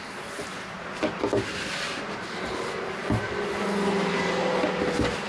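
Hands working a braided Dyneema rope on a wooden table, bunching the braid to feed a buried tail along inside it: a low rustling of the rope with a few sharp knocks, the loudest near one and a half seconds in. A low steady hum comes in about three and a half seconds in.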